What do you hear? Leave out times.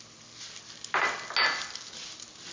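Crushed peanuts poured into a pan of hot oil and seeds, sizzling softly.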